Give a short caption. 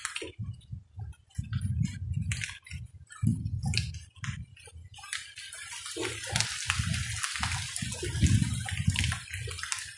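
Rain dripping and pattering: scattered single drops tapping.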